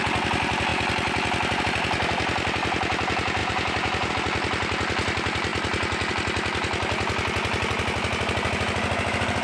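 Diesel engine of a walk-behind tractor running steadily, with an even, rapid firing rhythm.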